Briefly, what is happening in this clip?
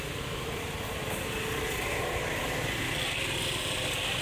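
A motor engine running steadily.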